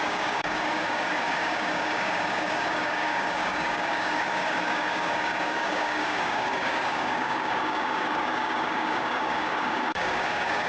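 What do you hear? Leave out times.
BMT 1440 ZH centre lathe's spindle drive and headstock gearing.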